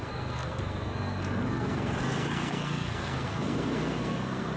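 Street traffic: a motor vehicle's engine running steadily, swelling about two seconds in and again near the end.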